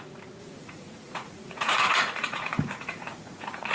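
Plastic 2x2 Rubik's cube turned quickly by hand, its layers clicking and rattling in short bursts that begin about halfway in.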